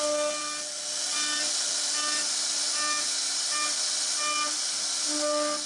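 CNC wood router spindle carving grooves in a wooden panel: a steady high-pitched whine over a cutting hiss. The whine swells in regular pulses about once every second.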